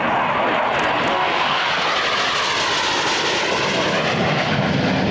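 Jet noise from an AV-8B Harrier's Rolls-Royce Pegasus turbofan as the jet banks past in flight, loud and steady, with a sweeping, phasing shift in tone around the middle.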